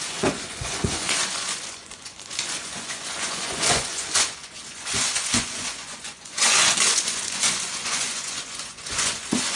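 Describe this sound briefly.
Plastic polybags crinkling as packaged tracksuits are lifted out of a cardboard box and handled, in irregular rustling bursts.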